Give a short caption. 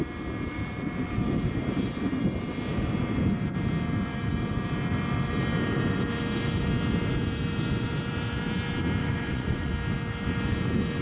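Radio-controlled 550-size NOTAR model helicopter in flight: its engine runs with a steady whine over the rush of the rotor.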